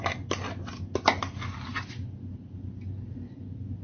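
A metal spoon scraping thick ground paste out of a steel mixer-grinder jar and tapping it into a plastic bowl: a quick run of scrapes and clicks over the first two seconds, then only a low hum.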